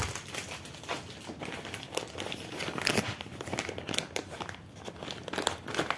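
Plastic wrapping crinkling and crackling on and off as it is handled.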